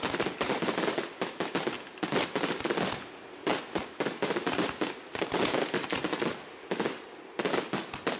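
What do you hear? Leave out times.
Aerial fireworks display firing a rapid barrage.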